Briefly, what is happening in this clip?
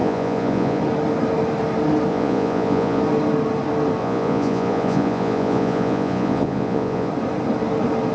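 Rubber-tyred Yurikamome automated guideway train running at a steady pace, heard from inside the car. An even rumble carries a steady hum held at one pitch, with no change in speed or level.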